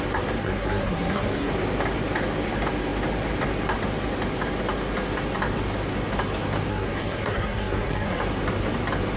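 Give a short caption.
Wave soldering machine running: a steady mechanical hum from its finger-chain conveyor.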